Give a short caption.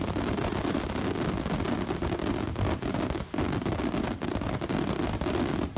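Aerial firework shells bursting in a rapid, continuous barrage, the finale of a fireworks display.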